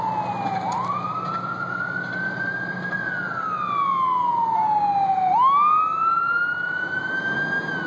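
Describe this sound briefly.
Fire truck siren wailing.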